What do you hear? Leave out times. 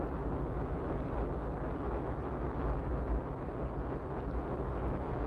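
Steady road and engine noise of a car driving, heard inside the cabin.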